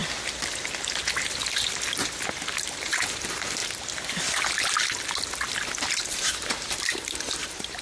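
Wet mud squelching and splatting in short, irregular crackles, a little louder about two and a half and four and a half seconds in.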